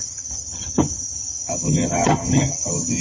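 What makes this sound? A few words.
knife chopping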